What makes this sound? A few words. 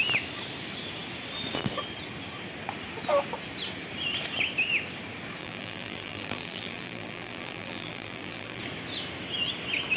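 bird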